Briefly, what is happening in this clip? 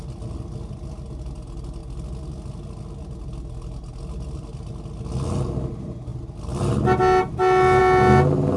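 Recorded car sounds from a die-cast Volkswagen Amarok model's light-and-sound unit.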